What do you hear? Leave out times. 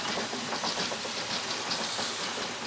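Vekoma/Caripro monorail car running along its elevated rail: a steady rumble of wheels on the track, full of small clicks and rattles.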